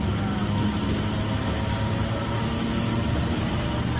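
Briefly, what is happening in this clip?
Steady running noise of a passenger train heard at an open coach window, its wheels rumbling on the rails as it moves close alongside a freight train of hopper wagons.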